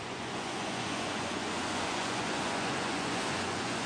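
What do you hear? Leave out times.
Heavy Atlantic surf breaking and churning over black volcanic rocks.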